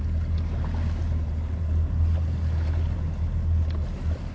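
Twin Mercury Verado 300 V8 outboard engines idling as the boat creeps along, a steady low hum.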